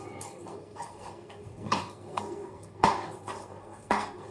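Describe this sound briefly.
Hand mixing crumbly rice-flour dough in a stainless-steel plate.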